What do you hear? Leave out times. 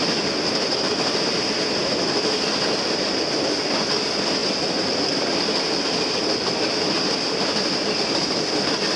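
Freight cars of a CSX train rolling steadily past: a continuous rumble of wheels on rail, with a steady high-pitched whine running over it.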